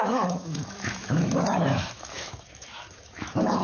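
Small dog growling, with a few short barks.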